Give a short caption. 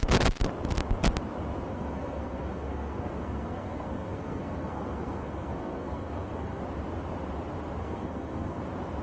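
Steady low rumble of a KC-135 tanker in flight, heard inside the boom operator's pod.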